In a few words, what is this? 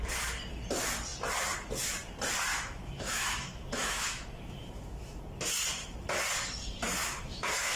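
wall rubbing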